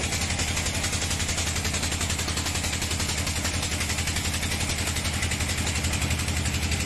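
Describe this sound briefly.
Sawmill bandsaw running steadily as it cuts through a teak log: a continuous low machine hum under the hiss of the blade in the wood.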